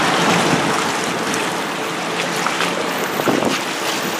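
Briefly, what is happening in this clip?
Wind buffeting the microphone over choppy sea water, with waves lapping and a faint steady boat-engine hum underneath.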